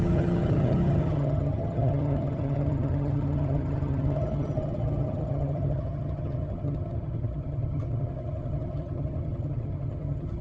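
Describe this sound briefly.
Isuzu Erga CNG city bus's natural-gas engine heard from inside the cabin while the bus drives.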